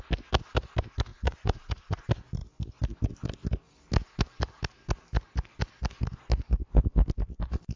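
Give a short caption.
Fingertips quickly tapping and patting on a soft desk mat close to the microphone.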